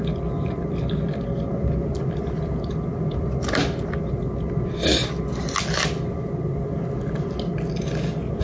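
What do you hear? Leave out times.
Someone eating with a metal fork and knife from plastic food containers: chewing, with cutlery clicking and scraping against the plastic. Several sharp clicks stand out.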